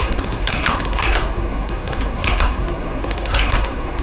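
Typing on a computer keyboard: irregular runs of keystrokes with short pauses as a line of code is entered.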